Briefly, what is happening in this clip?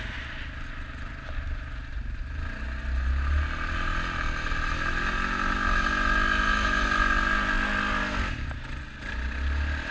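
ATV engine running while riding, with wind rumbling on the microphone.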